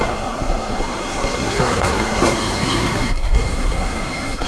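Streetcar running on its rails: a steady rumble with clicks of the wheels over rail joints and a faint wheel squeal in the first second. The rumble grows heavier near the end, then the sound cuts off suddenly.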